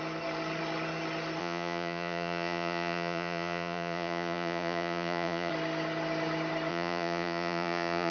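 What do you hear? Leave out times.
Small suction pump running steadily with a constant hum, trying to draw engine oil up the dipstick tube. It is not pulling a good vacuum, because the pipes have small holes chewed in them.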